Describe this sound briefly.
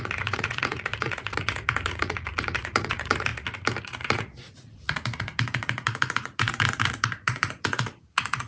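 Typing on a Sugar65 aluminium-case mechanical keyboard fitted with Durock linear switches: a dense, steady run of key clacks.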